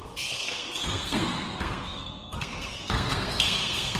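Basketball bouncing and players' sneakers squeaking and thudding on the gym floor, heard as scattered knocks and short high squeaks. Everything echoes in the large hall.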